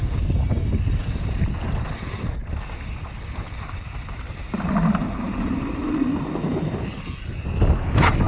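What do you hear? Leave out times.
Mountain bike descending a dirt trail, heard from a bike-mounted action camera: wind rushing over the microphone and the tyres rumbling on the dirt.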